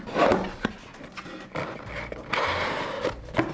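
A cardboard shipping box being opened by hand: the cardboard scrapes and rustles in two stretches, with a few light knocks as the box is handled.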